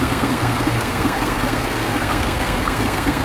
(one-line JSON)
{"title": "醒心橋, Tianfu, Sanxia Dist. - Stream", "date": "2012-07-08 08:34:00", "description": "The sound of water, Stream, Stone\nZoom H4n +Rode NT4", "latitude": "24.88", "longitude": "121.38", "altitude": "104", "timezone": "Asia/Taipei"}